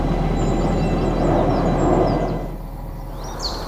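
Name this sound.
boat engine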